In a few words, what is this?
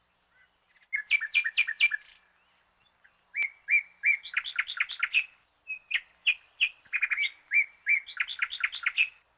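bird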